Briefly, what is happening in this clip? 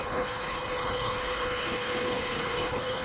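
Hydraulic pump of a truck-mounted aerial work platform (bucket boom lift) whining steadily as the boom lifts the basket, over a low engine rumble.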